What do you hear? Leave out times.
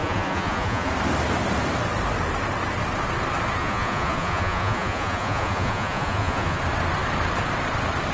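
Road traffic on a city street.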